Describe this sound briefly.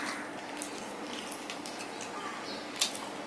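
Close-miked hand-eating sounds: fingers squishing and mixing rice and fried hilsa fish on a steel plate, with scattered sharp clicks and wet smacks, over a steady hiss.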